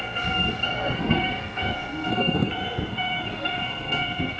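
A level-crossing alarm rings steadily over the low rumble and knocks of an Odakyu 50000-series Romancecar VSE running slowly into the station.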